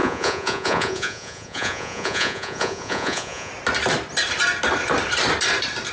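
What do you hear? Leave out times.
Metal bicycle parts and tools clinking and clattering in irregular knocks as a bike is worked on by hand.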